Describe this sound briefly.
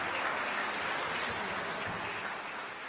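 Concert audience applauding, a dense wash of clapping that slowly dies down.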